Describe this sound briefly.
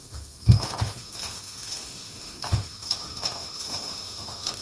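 Soft, irregular knocks, taps and scrabbling as a Maine Coon kitten paws and pounces at a plastic cat toy on carpet.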